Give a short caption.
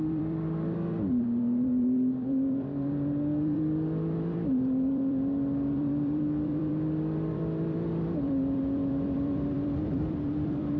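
Porsche 991.2 GTS's twin-turbocharged 3.0-litre flat-six, fitted with bigger turbos, pulling hard under load.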